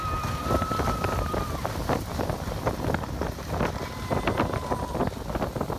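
Steel roller coaster train running fast through banked turns: a dense rumble from the train and heavy wind buffeting the microphone, with rattles throughout. Two long high-pitched cries rise above it, one near the start for almost two seconds and another about four seconds in.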